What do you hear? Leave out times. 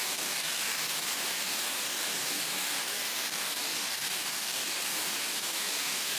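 Small stream rushing down a short cascade over rocks, a steady, even wash of water.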